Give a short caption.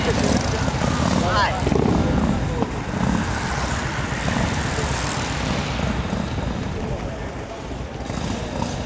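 Motorcycle engines and traffic mixed with people talking indistinctly.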